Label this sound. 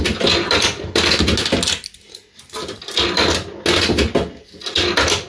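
coin mechanism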